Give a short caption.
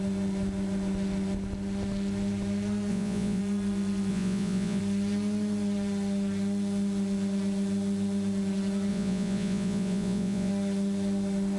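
Multirotor drone's electric motors and propellers humming loudly and steadily, heard from the camera mounted on the drone, with small shifts in pitch as the motors change speed.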